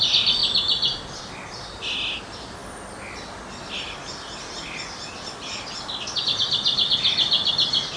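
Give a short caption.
A nearly fledged European starling nestling begging for food.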